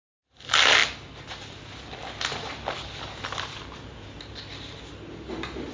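Hand-tool work on wood in a workshop: a loud rasping scrape about half a second in, then irregular light scratching and small clicks over a low steady hum.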